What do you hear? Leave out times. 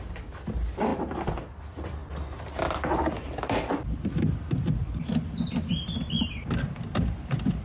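Hands working on a car door's interior: scattered sharp plastic clicks and knocks with handling noise between them as the door trim panel comes off and a door speaker is taken out and fitted.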